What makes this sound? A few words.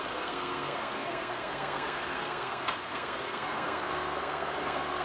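vacuum cleaner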